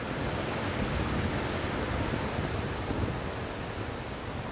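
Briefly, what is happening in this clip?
Water of the Fountains of Bellagio's jets falling back into the lake as the jets die down: a steady rushing hiss of spray and splashing that slowly eases.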